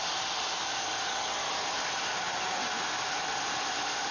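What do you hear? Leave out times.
Two cordless impact drivers, a Craftsman and a Stanley FatMax, running flat out together as they bore 15 mm holes into a thick wooden beam; a loud, steady, dense machine noise that starts suddenly and holds at an even level.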